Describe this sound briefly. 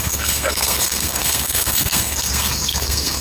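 Footsteps and dogs' paws on a dry woodland dirt path, with irregular crackles and snaps of twigs and leaf litter.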